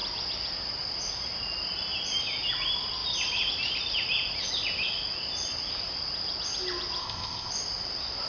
Shuishang Ln., Puli Township - early morning
early morning, Sounds of various birds
Zoom H2n MS+XY